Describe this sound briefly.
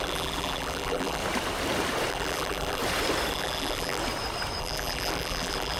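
Stream ambience.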